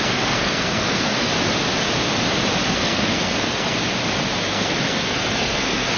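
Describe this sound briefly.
Sustained 40–50 mph wind rushing steadily through conifer treetops, a constant even hiss without distinct gusts or lulls.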